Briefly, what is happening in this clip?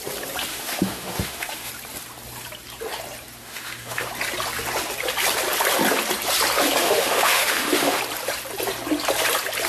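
Floodwater sloshing and trickling as someone wades across a flooded shop floor, with indistinct voices and a steady low hum underneath.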